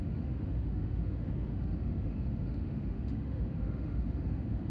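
Jet airliner cabin noise in flight: the engines and the airflow past the fuselage make a steady, deep rumble heard from a window seat.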